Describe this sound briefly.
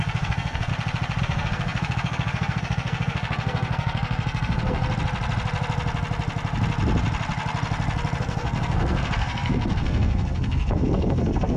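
Motor Sich walk-behind tractor's engine running steadily under load while its narrow rotary tiller works the soil.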